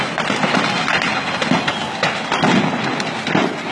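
Fireworks stock going off in a burning fireworks market: irregular sharp bangs and pops, two or three a second, over a steady crackling background. The loudest bangs come a little past halfway.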